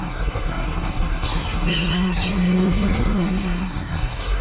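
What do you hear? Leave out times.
Birds chirping: many short, high calls scattered throughout, over a steady low rumble.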